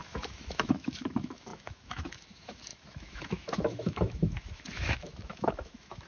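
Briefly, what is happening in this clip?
Goat kids moving over stony ground: an irregular clatter of small hoof clicks and knocks on rock.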